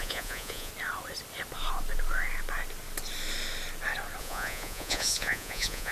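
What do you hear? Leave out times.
A person whispering close to the microphone.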